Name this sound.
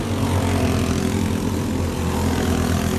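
kart engine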